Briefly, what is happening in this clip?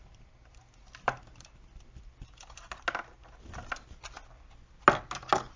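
Hands handling a small RC crawler truck: scattered light clicks, knocks and rustles of plastic parts.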